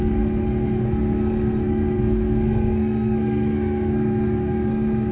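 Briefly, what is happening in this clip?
Airbus A350's Rolls-Royce Trent XWB turbofan at takeoff thrust during the initial climb, heard from inside the cabin over the wing: a steady roar with a deep rumble and several held humming fan tones.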